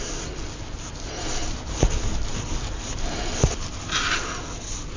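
Chef's knife slicing through a roast beef joint: a few scraping strokes, with two sharp taps as the blade meets the cutting board.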